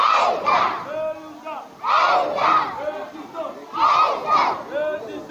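A group of schoolchildren chanting in unison, a two-syllable shout repeated about every two seconds, three times.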